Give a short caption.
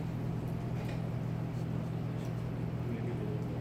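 Steady low mechanical hum, with a few faint ticks and pops from a duck breast sizzling as its fat renders in a frying pan.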